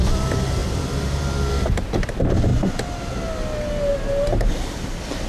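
A car's electric window motor running twice, each run about two seconds long and starting with a click; the second whine sinks slightly in pitch and stops with a knock as the glass reaches the end of its travel.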